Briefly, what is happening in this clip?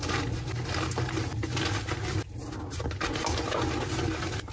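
Hands crushing and crumbling blocks of dyed gym chalk into powder: a dense, continuous run of crunching and crackling.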